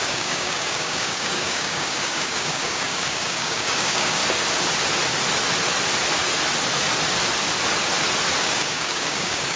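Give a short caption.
Waterfall rushing, water falling over a rock ledge into a pool as a steady dense hiss strongest in the treble.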